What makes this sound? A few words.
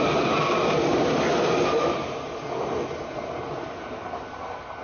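train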